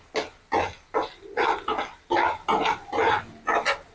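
Steel ladle scraping and stirring vegetables in oil in a kadai: a quick run of short scraping strokes, about two to three a second.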